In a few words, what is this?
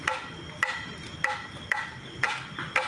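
chopping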